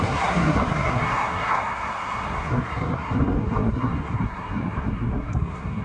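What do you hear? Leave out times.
Renfe electric locomotive running light through a station.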